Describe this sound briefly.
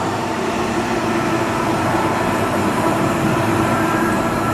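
Freight train of box wagons rushing past on the rails.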